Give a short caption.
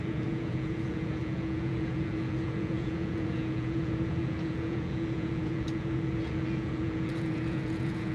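Steady airliner cabin hum with a constant low drone while the plane taxis.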